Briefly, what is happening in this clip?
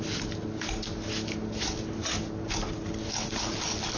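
Wire balloon whisk beating cream cheese and granulated sugar in a glass bowl: quick, uneven scraping and clicking strokes of the wires against the glass. The strokes get busier and louder.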